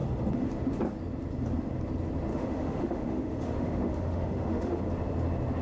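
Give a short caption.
Running noise heard inside a JNR 381 series electric train car moving at speed: a steady low rumble of wheels on rail with scattered short clicks from the track.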